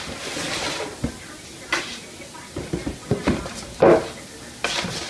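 Kitten pouncing on and shoving an empty cardboard drink case across a tile floor: a run of scrapes, scratches and light knocks, with one sharp thump about four seconds in, the loudest sound.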